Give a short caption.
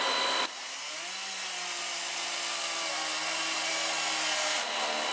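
Fire-service machinery running: a steady high whine over a rushing noise that grows louder.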